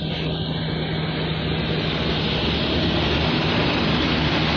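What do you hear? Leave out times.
A 9-head woodworking line sanding machine for mouldings running: a steady rushing noise over a low hum, growing gradually louder.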